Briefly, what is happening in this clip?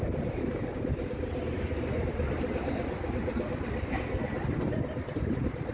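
City street ambience: steady traffic noise from passing vehicles.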